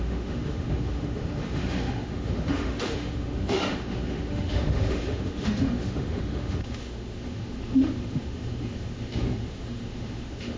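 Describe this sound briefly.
Steady low rumble of restaurant kitchen background noise, with a few light clinks and knocks of dishes.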